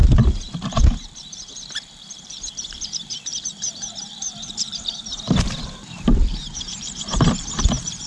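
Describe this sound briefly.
Long-tailed shrike nestlings begging at the nest.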